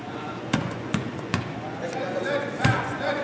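A basketball bouncing on a hardwood gym floor: three quick bounces about half a second in, then another about two and a half seconds in.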